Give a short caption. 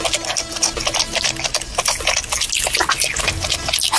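Close-miked wet chewing and lip-smacking of a mouthful of spicy noodles, a dense run of quick mouth clicks.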